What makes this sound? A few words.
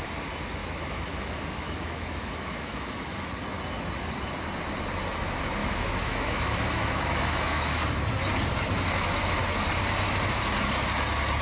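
bus engine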